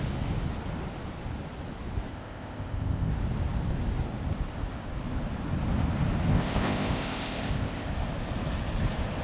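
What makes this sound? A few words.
sea waves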